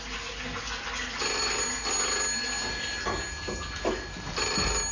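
Telephone bell ringing twice, each ring a burst of about a second and a half, the second coming about three seconds after the first.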